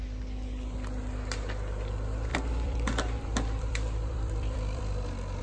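Diesel engine of a Liebherr rail-road excavator running steadily at work, with a scattering of sharp clicks and knocks over it.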